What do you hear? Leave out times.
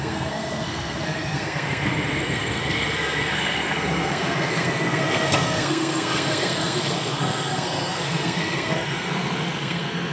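Kobelco SK200 hydraulic excavator's diesel engine running steadily under load as the bucket digs mud out of a ditch.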